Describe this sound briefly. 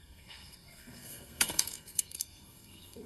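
Metal tools clicking and clinking as a bearing puller is worked to draw the worn front ball bearing off an angle grinder's armature shaft.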